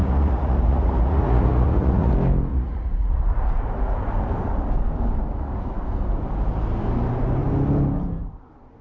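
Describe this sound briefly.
Audi S7 Sportback's twin-turbo 4.0-litre V8 running hard in several passes, the engine note climbing in pitch as it accelerates, swelling loud as it comes close and falling away.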